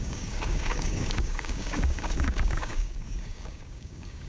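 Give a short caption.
Mountain bike descending a dirt singletrack: wind buffeting the camera's microphone, with tyres rolling over dirt and loose stones and the bike rattling over bumps.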